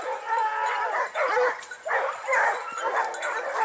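A pack of boar-hunting scent hounds giving tongue, several dogs baying at once with long drawn-out notes and shorter yelps: hounds on a wild boar's scent.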